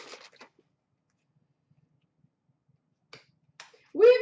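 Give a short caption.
Trading cards being handled and flipped through by hand: brief papery swishes of cards sliding against each other and a few light clicks and taps, with quiet gaps between.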